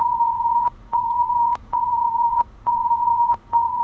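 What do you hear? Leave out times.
Censor bleep.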